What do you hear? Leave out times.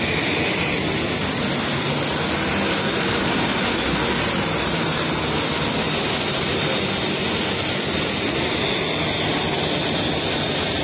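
Small model gas-turbine engine of a Burgen turbine RC helicopter running on its first start-up, a steady rushing jet hiss under a strong high-pitched whine.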